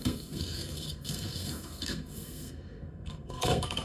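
Small hard clicks and clinks of die-cast toy cars being handled and set down, a few scattered at first, then a quick run of louder clicks near the end.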